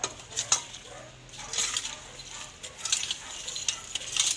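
Garden rake scraping and clinking over soil, stones and concrete, in irregular strokes.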